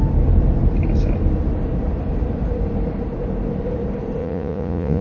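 Car moving slowly in city traffic: a low road and engine rumble with a steady hum. There is a sharp click near the end.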